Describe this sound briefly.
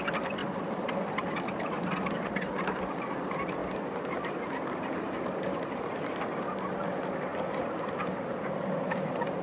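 G scale model hopper cars rolling past on garden railway track: a steady rumble of wheels running on the rails, with a few light clicks.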